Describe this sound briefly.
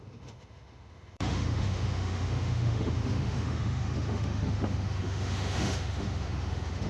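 Auto-rickshaw engine running as the three-wheeler drives along, heard from the passenger seat of the open cabin. The steady engine hum.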